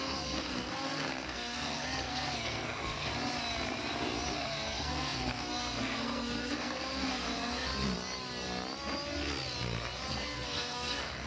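Nitro glow engine of a 7HV-class RC helicopter running hard through aerobatics, its engine note wavering up and down continuously as the rotor load changes and the heli swings past.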